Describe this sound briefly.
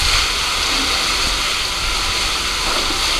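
Water from a fire hose spraying and splashing onto charred debris, a steady rushing hiss with splatter and a few knocks, as the burned remains are cooled down.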